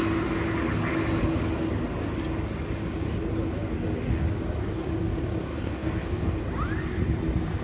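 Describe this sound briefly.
Boeing 747-400's four jet engines at taxi power, a steady low rumble with a held hum that fades gradually as the jet turns.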